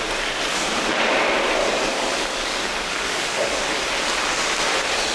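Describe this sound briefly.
Steady hiss-like background noise of a large sports hall.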